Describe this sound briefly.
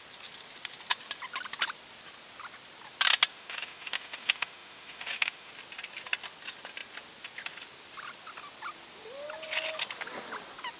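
Thin stainless-steel panels of a folding camp wood stove clinking and clacking as it is unfolded, stood on its legs and its parts fitted together: irregular sharp metal clicks and knocks.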